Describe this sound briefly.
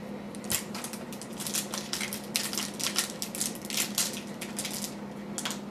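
A trading card pack's silvery foil-lined wrapper crinkling and tearing as it is pulled open by hand.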